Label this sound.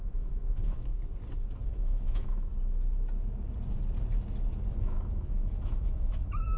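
dog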